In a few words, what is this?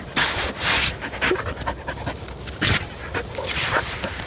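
dog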